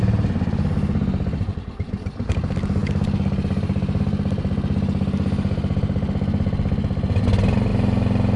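An engine running steadily, dipping briefly about one and a half seconds in, with a few faint clicks over it.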